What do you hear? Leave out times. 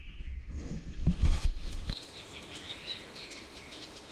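Small birds chirping and singing in quick short notes over a steady outdoor hiss.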